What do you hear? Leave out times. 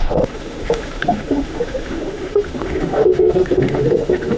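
Muffled underwater sound of water sloshing and gurgling around a camera held just below the surface, with a low steady rumble underneath.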